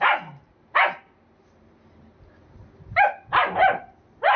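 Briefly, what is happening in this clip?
German Shepherd barking repeatedly in short, sharp barks, mostly in quick runs of two to four with pauses between.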